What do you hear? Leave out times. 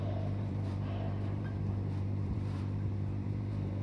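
An engine running steadily at constant speed: a low, even drone with a strong pitched hum.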